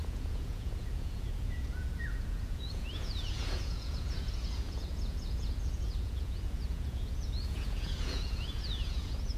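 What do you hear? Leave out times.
Small birds chirping in the background.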